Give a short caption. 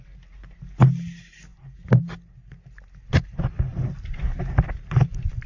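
Water splashing and sloshing around the camera at the surface, with sharp knocks of diving gear against a wooden boat ladder as a diver climbs aboard. A low steady hum runs underneath.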